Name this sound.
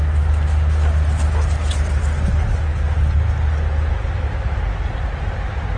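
footsteps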